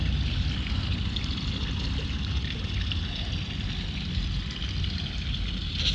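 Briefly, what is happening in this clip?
Steady low rumble of wind on the microphone.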